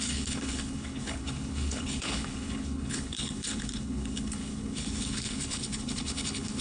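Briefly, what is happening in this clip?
Paper towel rubbing old thermal paste off a laptop CPU, and a clear plastic clamshell tray being handled: faint rustling and wiping with scattered sharp clicks, over a low steady hum.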